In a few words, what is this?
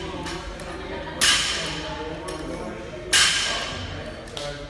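barbell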